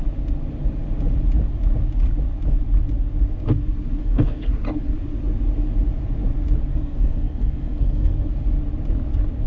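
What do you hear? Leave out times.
A Dodge Charger's 3.5-litre V6 and tyres while driving: a steady low rumble of engine and road noise.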